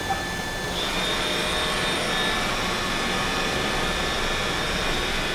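iRobot Roomba 960 robot vacuum running as it starts cleaning: a steady high whine from its vacuum motor over a rushing hiss, growing louder about half a second in.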